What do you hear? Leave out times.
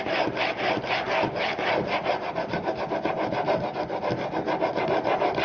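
Wide Japanese plane blade being rubbed quickly back and forth on a wet 500-grit waterstone in a wheeled honing guide.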